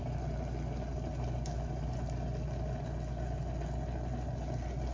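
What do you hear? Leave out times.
Steady low rumble of water boiling in a small electric cooking pot with instant noodles in it, with a few faint clicks.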